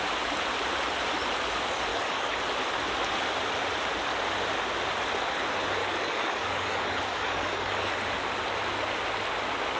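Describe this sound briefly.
River water rushing steadily over a low weir.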